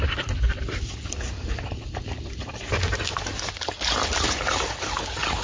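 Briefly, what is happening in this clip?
Dogs (a Pungsan dog and a Pungsan–Jindo mix) tearing and chewing grass up close: many small crunches and rips of stalks.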